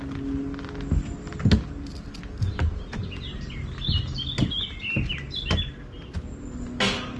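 A hiker's footsteps on a woodland path, about two steps a second, with a bird chirping in quick short notes in the middle. A brief swish, like brushing past foliage, near the end.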